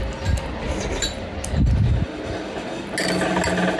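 A metal spoon clinking lightly against a drinking glass several times while scooping dessert, with a dull thump near the middle and a steady hum coming in about three seconds in.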